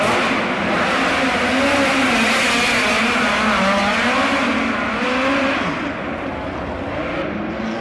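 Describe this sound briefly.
Midget race cars' four-cylinder engines revving, the pitch rising and falling as the cars are push-started and run on the dirt track.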